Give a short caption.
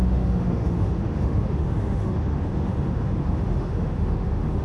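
Steady low road and tyre rumble inside a moving car's cabin.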